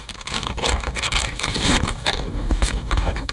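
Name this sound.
fingernail tapping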